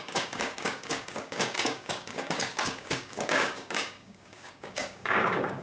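A tarot deck being hand-shuffled: a rapid run of papery card clicks that stops about three and a half seconds in. Near the end comes a short rustle of cards being handled and laid down.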